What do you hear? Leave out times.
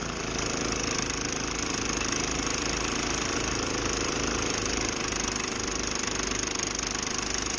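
Husqvarna ST227P two-stage snowblower running steadily under load, its engine driving the auger and impeller as it chews through and throws snow.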